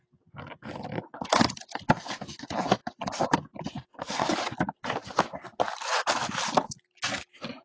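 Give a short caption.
Cardboard blaster boxes of trading cards being torn open and the foil card packs inside crinkling as they are pulled out and laid down: spells of tearing and crinkling with sharp cracks, broken by short pauses.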